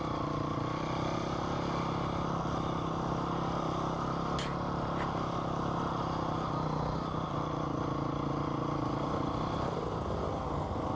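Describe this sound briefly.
Dirt bike engine running as the bike rides along a loose gravel track.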